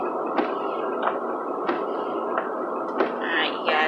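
Steady road noise inside a moving car, with a sharp tick about every two-thirds of a second.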